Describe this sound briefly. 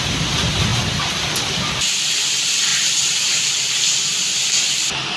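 Steady rain falling.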